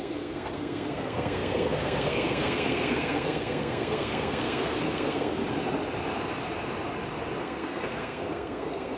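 JR Kyushu 885 series electric limited-express train passing at speed: a rushing rumble of wheels on rail that builds quickly, is loudest a few seconds in, then slowly fades as the train draws away.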